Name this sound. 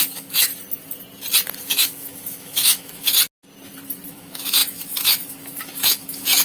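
coconut scraper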